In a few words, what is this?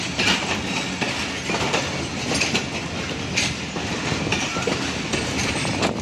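passenger train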